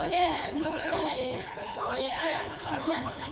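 Several people talking at once, adult women's and children's voices overlapping in lively chatter, with a steady high-pitched tone underneath.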